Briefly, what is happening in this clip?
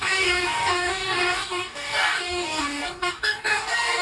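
A bus's telolet horn, a set of multi-tone air horns, playing a tune of short notes that step quickly from pitch to pitch, over a steady low rumble.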